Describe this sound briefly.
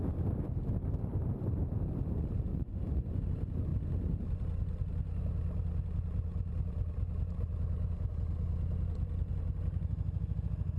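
Motorcycle engine running while riding, mixed with wind rushing over the handlebar-mounted camera's microphone.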